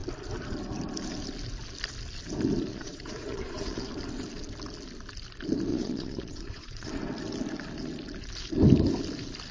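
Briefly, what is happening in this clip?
Water heard underwater: a steady sloshing wash.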